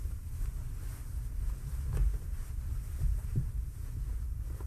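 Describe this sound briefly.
Cotton kitchen towel being folded and rolled by hand on a tabletop: cloth rustling and brushing against the surface.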